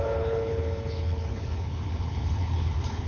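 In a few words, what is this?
PA chime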